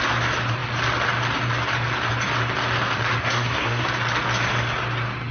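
Numbered draw balls rattling and tumbling inside a spinning wire bingo cage, a dense clatter that stops shortly before the end.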